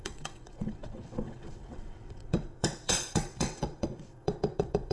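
A utensil clinking and scraping against a stainless steel mixing bowl while stirring thick chocolate banana batter: an irregular run of taps and clicks, busiest around the middle.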